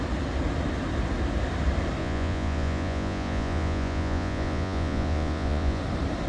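Krimml Waterfalls: a steady, even rush of falling water heard from across the valley.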